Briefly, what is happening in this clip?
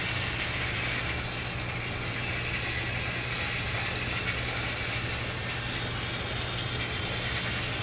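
Battery-powered Thomas TrackMaster toy trains running on plastic track: the steady whir of their small motors and wheels.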